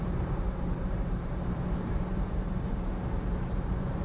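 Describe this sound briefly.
Turbocharged Honda car engine running under way, heard from inside the cabin over steady road noise.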